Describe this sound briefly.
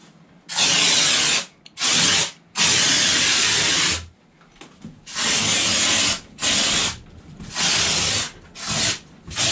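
Kraken canned spray foam insulation fired through a foam applicator gun, hissing loudly in bursts that start and stop sharply as the trigger is pulled and released.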